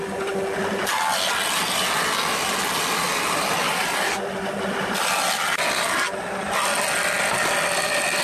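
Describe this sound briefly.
Woodworking machines cutting wood.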